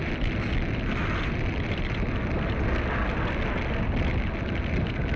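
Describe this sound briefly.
Steady wind rumble on the microphone of a camera on a moving bicycle, mixed with the running engines of slow traffic alongside.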